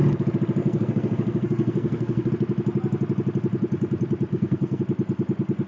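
Small motorized boat engine running steadily with a rapid, even putt-putt of about nine beats a second.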